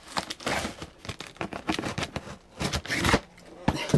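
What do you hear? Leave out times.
Knife blade slitting packing tape along the seam of a cardboard shipping box: a series of short scraping, tearing strokes with the cardboard rustling.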